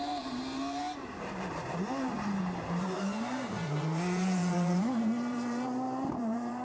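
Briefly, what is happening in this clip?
Rally car engines revving hard and falling back through quick gear changes as the cars drive a stage, over several separate passes.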